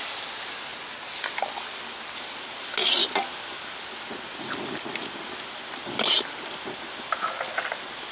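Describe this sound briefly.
Cooking over a wood fire: a steady sizzling hiss with scattered sharp clicks and taps as a pot of seafood and noodles is handled and sauced.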